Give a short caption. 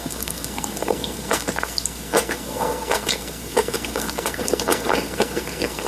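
Close-up eating sounds: chewing kimchi, tofu and rice.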